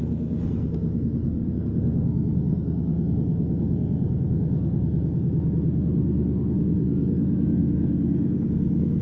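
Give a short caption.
Toyota 1UZ-FE 4.0-litre V8, on a newly set-up aftermarket ECU with individual ignition coils, starting for the very first time from cold.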